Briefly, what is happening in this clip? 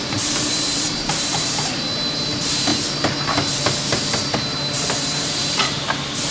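Guitar-neck factory floor.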